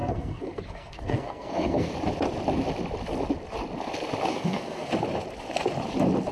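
Hooked muskie thrashing at the surface close to a small rowboat: irregular splashing and sloshing, with sharp knocks, loudest near the end as the landing net comes out.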